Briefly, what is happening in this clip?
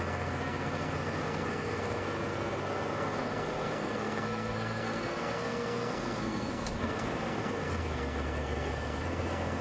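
Diesel pickup with compound turbochargers running under load, heard from inside the cab. A high turbo whistle rises.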